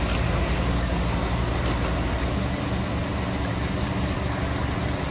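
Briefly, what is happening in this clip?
Doosan 225LC-V crawler excavator's diesel engine running steadily.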